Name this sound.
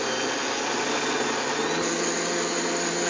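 mixer grinder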